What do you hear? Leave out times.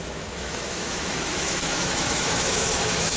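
Ribeye steak searing in a hot cast-iron skillet, a steady sizzling hiss over the low hum of a range hood fan.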